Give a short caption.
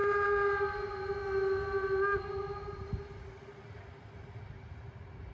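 Steam whistle of the Danish DSB Litra Q 350 steam locomotive blowing two long blasts, each rising slightly in pitch as it opens.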